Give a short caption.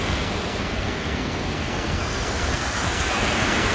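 Burney Falls pouring into its plunge pool.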